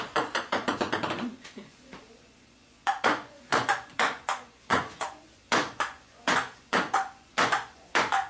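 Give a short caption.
Table-tennis rally.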